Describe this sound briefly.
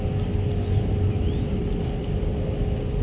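Small wild birds chirping.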